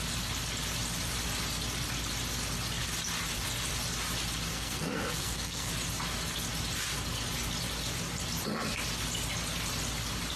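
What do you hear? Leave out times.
Hot oil sizzling steadily as catfish and hush puppies deep-fry.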